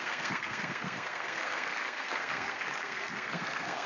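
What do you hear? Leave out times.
Large stadium crowd applauding, a dense and steady clapping that does not let up.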